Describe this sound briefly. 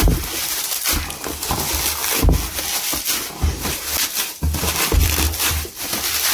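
Bubble wrap being pulled and peeled off a cardboard box by hand: irregular crinkling and rustling of plastic, with several dull knocks.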